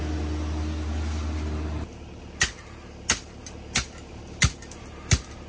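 A steady low hum for about two seconds, then a steel hand tamper pounding a thin layer of #57 crushed gravel: six sharp strikes, about one every two-thirds of a second.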